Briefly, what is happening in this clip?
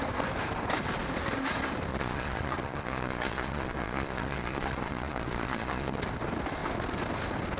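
DR1A diesel multiple unit running at speed, heard from an open window: a loud, steady rush of wind on the microphone and wheel-on-rail noise, with scattered clicks.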